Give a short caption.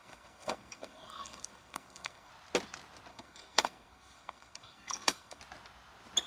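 Irregular sharp clicks and knocks of equipment being handled at a scooter, spread unevenly.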